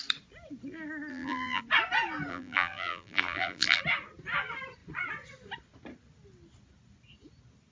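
Young puppy yipping and barking in a quick, excited string of high calls, with two sharp clicks, one near the start and one about three and a half seconds in.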